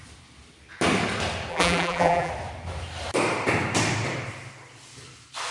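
Small plastic balls bouncing on a tiled floor: about six separate thuds, each trailing off in an echo off the tiles.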